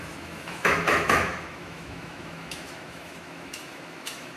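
Light clatter of kitchen utensils: a short scraping burst about a second in, then a few faint clicks over a low steady background.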